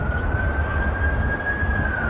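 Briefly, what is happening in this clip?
A siren wailing: one slow rise, a long hold, a slow fall.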